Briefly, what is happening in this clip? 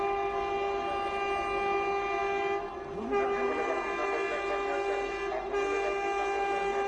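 The WAP-4 electric locomotive's horn sounds a long, nearly continuous blast with a couple of brief breaks, growing louder as it approaches.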